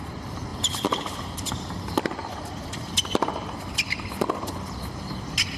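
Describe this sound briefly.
Tennis rally on a hard court.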